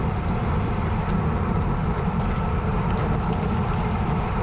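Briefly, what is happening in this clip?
Steady wind rush over the microphone of a bicycle descending at speed.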